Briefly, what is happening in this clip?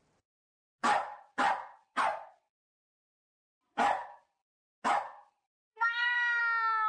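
A domestic animal vocalising: a string of short, sharp calls, some in quick threes, broken by four drawn-out, arching cries, the last one long and falling in pitch.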